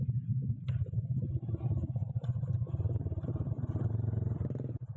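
Small underbone motorcycle engine running close by as the bike, loaded with oil palm fruit bunches, rides down a slope. The low pulsing of the engine's firing is the loudest sound throughout.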